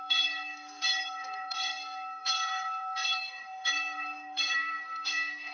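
A bell struck over and over at a steady pace, about three strikes every two seconds, each strike ringing on into the next.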